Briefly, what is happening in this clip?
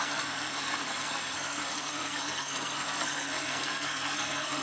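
Band sawmill blade cutting through a hard acacia log, a steady hissing, whining saw noise.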